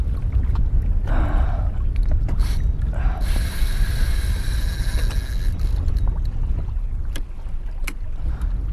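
Fishing reel's drag whining as a hooked fish pulls line off, once at the very start and again from about three to five seconds in, with scattered clicks. Wind rumbles on the microphone throughout.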